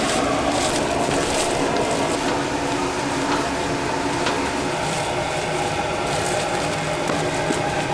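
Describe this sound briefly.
Street food stall work noise: a steady hum with several faint held tones throughout.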